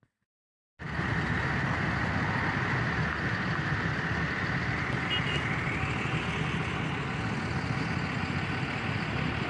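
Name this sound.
road traffic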